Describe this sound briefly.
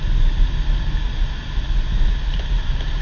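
Steady low rumble inside the cabin of a 2010 Subaru Impreza driving on a snow-covered road: its flat-four engine running and its tyres on the packed snow, with a faint hiss above.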